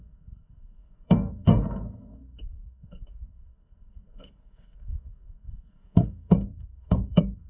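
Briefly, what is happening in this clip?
Hammer blows on a steel tool set against a John Deere 9430T's variable speed fan drive hub, working a stuck part loose. They come as sharp metallic clinks with a short ring.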